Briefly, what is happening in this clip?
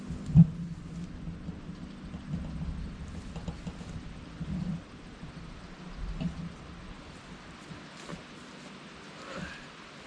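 Fence wire being unrolled and dragged through dry grass and cedar branches: irregular rustling and crackling with a few sharp snaps, over a low rumble.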